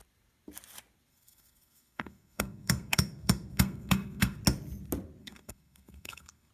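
A quick run of sharp knocks and taps on the metal body of a 1987 Yamaha Moto-4 350's carburetor, about four or five a second for some three seconds, as the float-bowl cover is worked off. A few light clicks come before and one after.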